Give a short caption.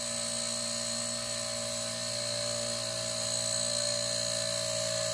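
Blade Nano S2 micro RC helicopter in flight, a steady high whine from its motors and spinning rotors.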